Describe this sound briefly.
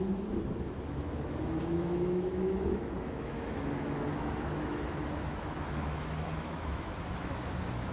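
Road traffic on a wet city street: a steady hiss of tyres and engines.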